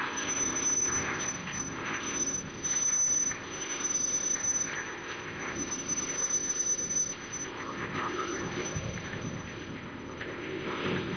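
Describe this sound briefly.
Coal pouring from a loadout chute into a moving open-top hopper car: a steady rushing din over a low hum.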